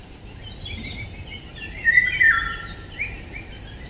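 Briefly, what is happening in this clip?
A songbird singing.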